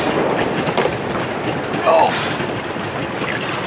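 Steady wind and water noise out on a boat, with a short sharp knock about a second in.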